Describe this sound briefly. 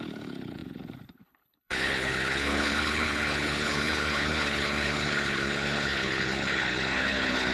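Small two-stroke chainsaw engine of an all-wheel-drive motorcycle running steadily under load.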